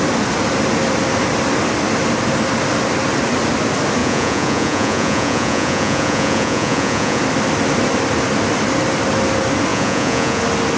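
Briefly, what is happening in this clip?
Ten-colour rotogravure printing press running: a loud, steady machine and air rush with a faint steady hum underneath, unchanging throughout.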